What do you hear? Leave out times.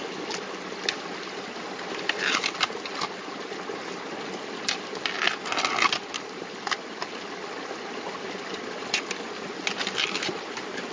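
Steady running stream water.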